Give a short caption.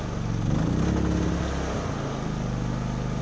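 Westinghouse inverter generator engine running under the load of a rooftop air conditioner started through a SoftStartRV soft start.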